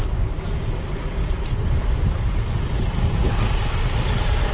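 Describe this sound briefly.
City street traffic heard from a moving motorcycle: a steady low rumble of engine and road noise with other vehicles passing.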